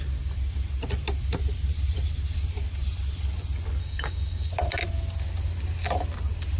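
Scattered clicks and taps of pliers and a wire's metal ring terminal being handled while a ground wire is fastened to the engine, with the loudest pair of clicks about four and a half seconds in. A steady low rumble runs underneath.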